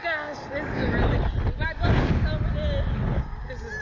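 Wind rushing over the onboard microphone of a Slingshot reverse-bungee ride in flight, a heavy steady rumble. Riders let out short cries and shrieks over it, just after the start and again near the middle.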